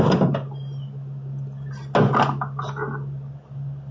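Two brief clattering knocks about two seconds apart, from hand tools and a work light being handled against the engine, over a steady low hum.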